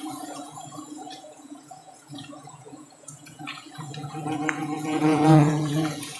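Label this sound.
honey bee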